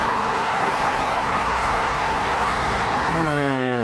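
Steady hiss of passing road traffic, mostly tyre noise. Near the end a vehicle's engine note comes through, falling in pitch.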